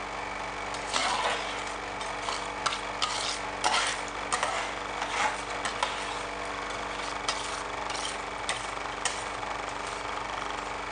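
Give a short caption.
Two steel spatulas chopping red dragon fruit into ice cream base on a stainless steel ice-cream-roll cold plate: quick metal taps and scrapes on the plate over the steady hum of the machine.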